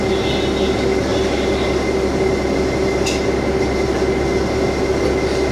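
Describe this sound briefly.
Steady drone inside a KiHa 47 diesel railcar, its diesel engine running with a constant hum and low rumble.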